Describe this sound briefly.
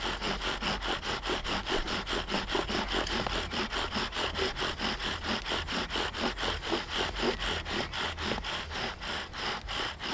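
Bow drill at work: a wooden spindle driven back and forth by the bow, grinding in its socket in the hearth board with quick, even strokes. This is the friction that builds up the charred dust into an ember.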